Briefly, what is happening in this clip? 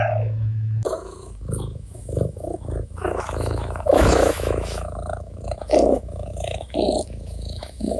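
Domestic cat purring steadily close by.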